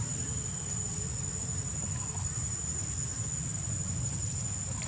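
Steady high-pitched drone of insects over a continuous low rumble.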